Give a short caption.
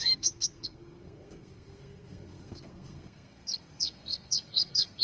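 Brown-throated sunbird (kolibri kelapa) singing.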